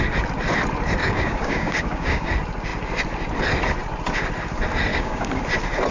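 Hero Splendor single-cylinder motorcycle running slowly over a rough, rocky track, with continuous rattling and frequent knocks as the bike jolts over stones.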